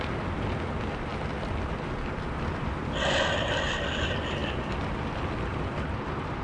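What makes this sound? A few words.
whisper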